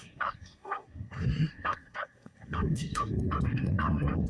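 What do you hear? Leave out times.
Grey francolin (teetar) calling.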